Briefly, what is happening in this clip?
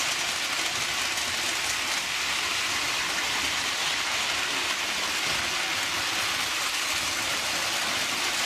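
Lionel O-gauge model trains running on three-rail track, a steady rolling whir of motors and metal wheels that stays even throughout.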